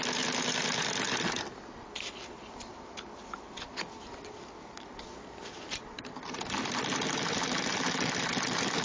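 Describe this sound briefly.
Antique Frister & Rossmann sewing machine stitching through denim in two fast runs.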